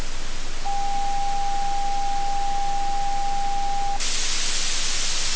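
Television off-air hiss with a steady single-pitch test tone from about half a second in, sounding over the colour-bar test card. The tone stops about three and a half seconds in and the hiss jumps louder as the signal drops to white-noise static, meaning the station is off the air.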